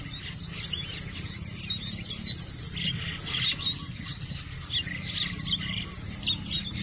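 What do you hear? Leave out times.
A flock of small perching birds chirping busily, many short calls overlapping, over a steady high-pitched buzz of insects.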